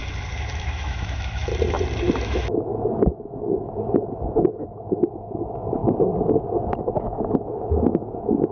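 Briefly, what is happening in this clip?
Underwater sound picked up by a diving camera.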